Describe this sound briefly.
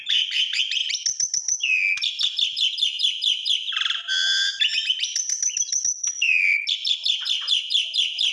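Asian pied starling (jalak suren) singing at length: a loud, nearly unbroken string of varied phrases, with rapid chattering rattles, whistled notes and squeaky glides. This is the bird running through its repertoire of learned phrases ("bongkar isian").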